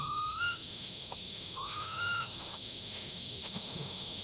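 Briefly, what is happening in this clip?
Steady high-pitched drone of insects buzzing.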